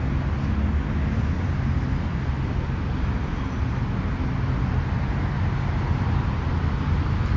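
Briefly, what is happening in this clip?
Steady road traffic on a multi-lane city avenue.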